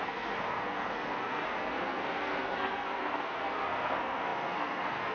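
Loud steady rushing background noise with no clear source, which cuts off suddenly near the end.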